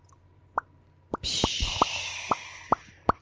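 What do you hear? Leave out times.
Close-miked mouth sounds imitating fireworks: a run of about fifteen sharp mouth pops at an uneven pace.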